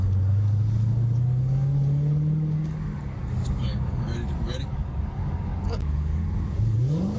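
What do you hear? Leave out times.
Dodge Challenger SRT Hellcat Redeye's supercharged 6.2-litre V8 heard from inside the cabin while driving: the engine note dips.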